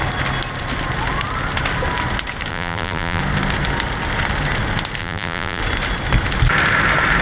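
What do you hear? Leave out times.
Travel trailer and wooden fence burning fiercely: dense crackling and popping of burning wood.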